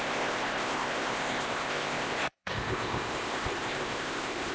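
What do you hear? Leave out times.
Waterfall cascading over rocks into a stream.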